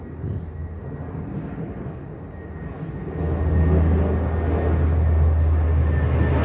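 Low, steady rumbling noise that grows louder about halfway through and holds.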